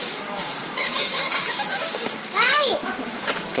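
Plastic hula hoop swishing and rubbing as it spins around a small child's waist, a steady hissing rustle. A brief high child's voice rises and falls about three quarters of the way in.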